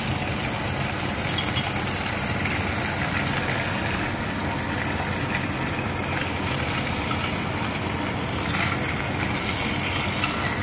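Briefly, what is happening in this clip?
Threadfin fillets sizzling in hot oil in a nonstick frying pan. The sizzle sets in suddenly as the fish goes into the pan and keeps on steadily, swelling louder now and then.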